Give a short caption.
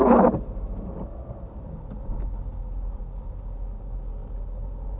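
Low, steady engine and tyre rumble inside a car's cabin as it rolls slowly through a car park.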